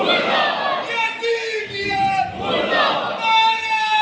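A man's voice calls out a long held, falling line, and a large crowd of men answers with a loud shout in unison, twice: a call-and-response slogan chant.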